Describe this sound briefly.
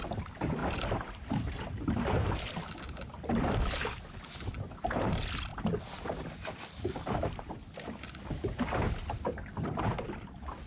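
Water lapping and slapping against the hull of a small inflatable boat in irregular splashes.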